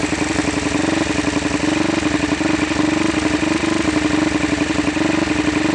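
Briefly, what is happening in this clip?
Freshly rebuilt RE 500 racing motorcycle's single-cylinder engine running with a steady note on its first run after the rebuild.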